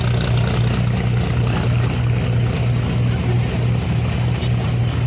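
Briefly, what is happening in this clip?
Diesel engine of an abra water taxi running at a steady cruising speed, a constant low hum heard from aboard the boat.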